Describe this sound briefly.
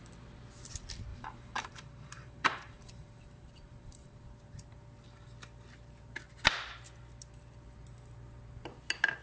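Nails being worked out of an old wooden pallet board with a hand tool.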